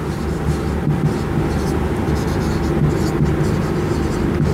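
Marker pen writing on a whiteboard: faint scratches and taps of the tip as words are written, several short strokes over a low steady room hum.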